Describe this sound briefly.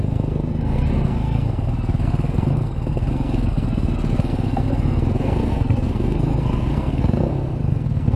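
2013 Husqvarna TE310R dirt bike's single-cylinder four-stroke engine running on a slow trail ride, its revs rising and falling repeatedly with the throttle.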